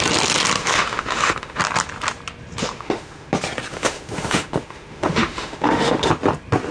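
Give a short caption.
Plastic wrapping crinkling and rustling as it is handled, with knocks and taps from a cardboard box and foam packaging being moved.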